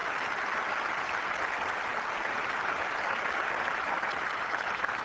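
Large audience applauding steadily in a big hall.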